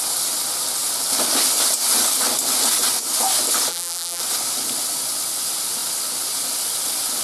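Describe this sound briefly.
Potatoes frying in spiced masala in a metal kadai: a steady sizzle, with a spatula scraping and knocking against the pan now and then.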